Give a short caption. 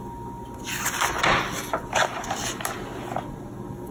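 A picture book's paper page being turned.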